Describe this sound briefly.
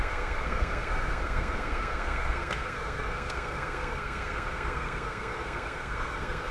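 Steady roar of a glassblowing studio's gas-fired furnace and glory-hole burners with ventilation fans: a low rumble under an even hiss.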